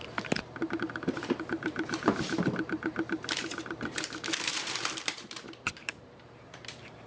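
Cardboard shoebox lid being pulled open, rubbing against the box in a fast, even chatter of about eight clicks a second. Tissue paper then crinkles as it is unfolded, followed by a few light taps.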